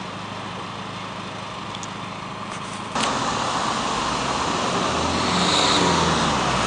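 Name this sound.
siren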